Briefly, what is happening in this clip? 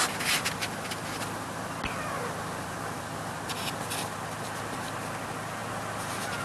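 Kitten meowing.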